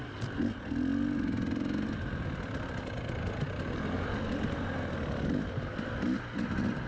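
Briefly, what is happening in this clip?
KTM 250 EXC two-stroke enduro bike running on a trail, its engine revving up and down as the throttle is worked.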